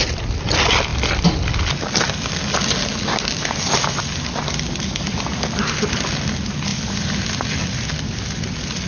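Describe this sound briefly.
Beef steaks sizzling on a wire-mesh grill over glowing charcoal, with scattered sharp pops and crackles.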